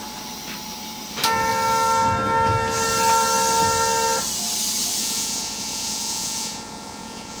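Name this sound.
train horn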